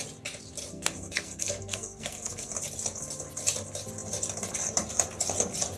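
Wire whisk beating a thick butter, sugar and egg mixture in a stainless steel bowl: rapid, irregular metallic clicking and scraping of the whisk wires against the bowl.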